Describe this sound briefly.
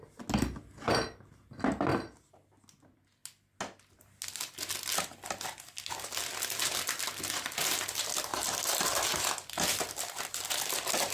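A few sharp knocks.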